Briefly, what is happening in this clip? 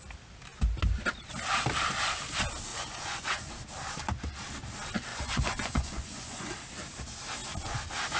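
Microfiber towel rubbing and scrubbing over a leather car seat back and door panel in repeated wiping strokes, with a few knocks.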